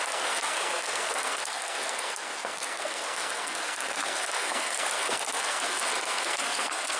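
A small waterfall trickling down a fern-covered rock wall. It makes a steady splashing hiss with scattered sharp drips.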